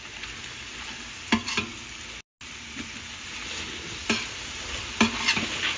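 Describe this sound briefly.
Chicken and onions sizzling steadily as they fry in a large stainless-steel pot. A metal spoon scrapes and knocks against the pot several times as it stirs them.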